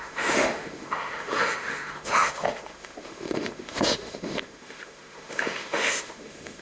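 French bulldog biting and tearing at a cardboard box: the cardboard crinkles and rasps in irregular bursts. There is one sharp knock just past halfway.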